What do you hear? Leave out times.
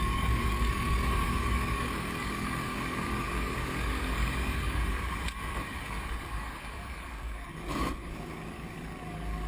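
Go-kart engine heard onboard at racing speed.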